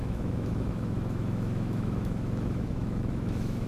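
Indian Scout Sixty's V-twin engine running steadily at cruising speed on the open road, with no change in revs.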